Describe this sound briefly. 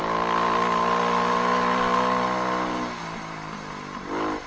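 KTM off-road motorcycle engine running under load on a dirt trail.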